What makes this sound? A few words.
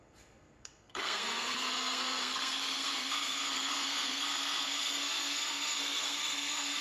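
blender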